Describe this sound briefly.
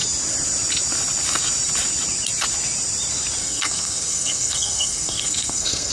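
A steady, high-pitched chorus of insects.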